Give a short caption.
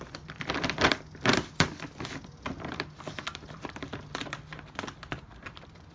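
Plastic bag of dry dog food crinkling and rustling in irregular bursts as an 8-week-old bullmastiff puppy bites and tugs at its corner.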